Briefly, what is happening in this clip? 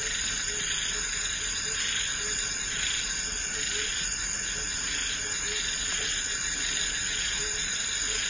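Night insect chorus: crickets keep up a steady, high-pitched drone, with a softer call pulsing at an even pace underneath.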